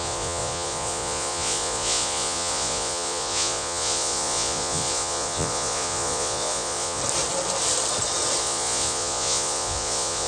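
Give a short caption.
Cooked rice sizzling in oil in a nonstick pan as a silicone spatula stirs and tosses it through the fried garlic tempering, a steady crackling hiss with light scraping ticks from the spatula.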